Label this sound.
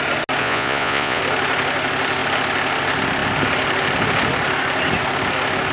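engine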